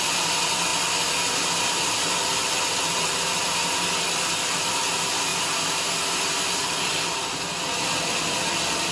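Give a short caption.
Large vertical band sawmill running steadily, its blade sawing through jackfruit wood with a constant hissing whine.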